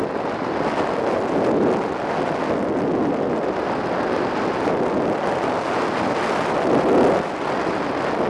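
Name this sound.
wind noise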